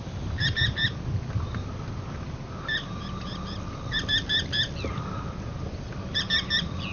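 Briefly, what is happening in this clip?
An osprey calling in flight.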